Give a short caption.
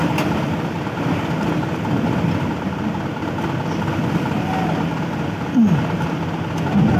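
Heavy diesel engines idling in a steady low drone, from the ferry and the truck waiting in its open bow.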